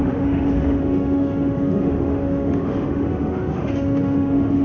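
A steady mechanical hum holding one low pitch over a constant noisy background.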